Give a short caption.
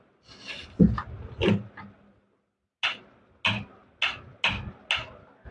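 Irregular clicks, knocks and clatter of angle grinder parts and tools being handled on a workbench.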